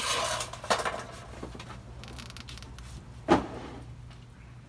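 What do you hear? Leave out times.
Metal clanking and clinking as a steel wheel cover and hub parts are handled and set down on concrete. There are a few separate knocks.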